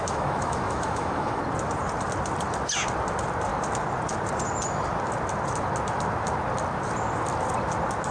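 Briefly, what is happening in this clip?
Outdoor ambience: a steady low rumble with many faint light ticks throughout.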